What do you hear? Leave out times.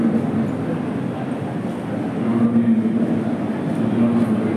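A man's speech amplified through public-address loudspeakers, loud and continuous with short pauses between phrases.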